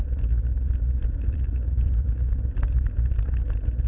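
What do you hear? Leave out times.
Mountain bike ridden along a forest trail, heard from a bike-mounted or helmet action camera: a steady deep rumble of wind and tyres on the microphone, with frequent small rattles and clicks from the bike.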